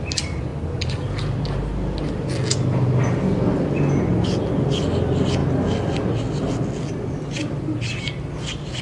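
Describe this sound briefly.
Small clicks and light handling noises from a Ulanzi U60 ball-head camera mount being turned and adjusted in the hands, over a steady low hum.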